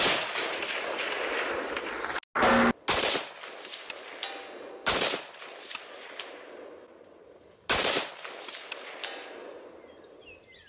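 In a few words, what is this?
rifle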